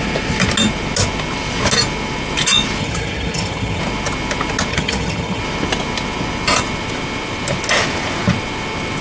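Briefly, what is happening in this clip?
Irregular clicks, taps and light knocks as the metal tape-mechanism chassis and plastic casing parts of a disassembled miniDV camcorder are handled and set down.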